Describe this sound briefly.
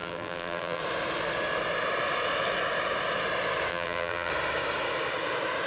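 Turbine-powered large-scale model Mil Mi-24 helicopter flying, its Taurus turbine giving a steady high whine over the rotor noise.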